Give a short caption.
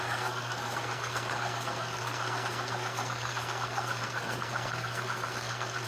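Lathe running with a steady low motor hum as it turns a poplar dowel into a handle.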